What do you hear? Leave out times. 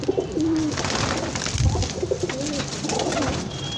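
Domestic pigeons cooing in a loft, a wavering low warble that runs on and off.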